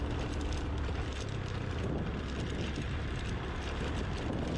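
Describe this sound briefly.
Wind rushing over the microphone and a motor scooter's engine running as it rides along a rough, potholed road.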